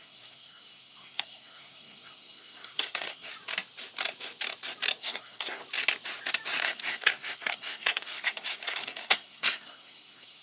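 Scissors cutting through a sheet of paper in a quick run of short snips, several a second, starting about three seconds in and stopping just before the end.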